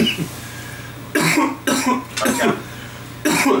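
A man coughing in a run of separate harsh coughs, with a last bout near the end: coughing brought on by a hit of cannabis smoke from a water pipe.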